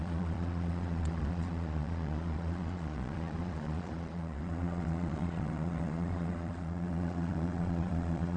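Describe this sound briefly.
Steady in-flight cabin noise of a Boeing 737-700: a rush of air with the drone of its CFM56 jet engines.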